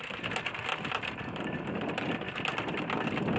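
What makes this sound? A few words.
wind and water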